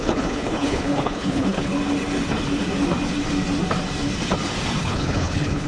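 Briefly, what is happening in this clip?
Steam-hauled railway carriage running along the line behind an Austerity 0-6-0 saddle tank: steady rumble with the clickety-clack of wheels over rail joints.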